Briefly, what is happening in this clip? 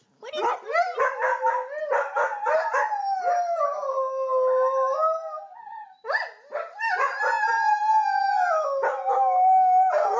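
Two dogs howling together, a golden retriever and a grey-and-white dog, in long wavering howls that slide up and down in pitch, their voices often overlapping.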